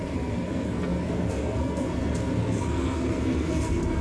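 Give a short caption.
Steady low hum of commercial kitchen equipment at a flat-top grill, with a faint steady whine in it. A few faint metal clicks come from steel spatulas on the griddle as the cheesesteak filling is scooped onto the roll.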